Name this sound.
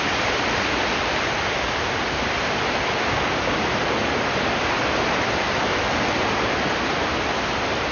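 sea waves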